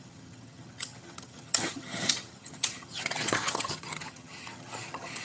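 Paper pages of a picture book being handled and turned: crinkling and rustling with a few sharp clicks, starting about a second in.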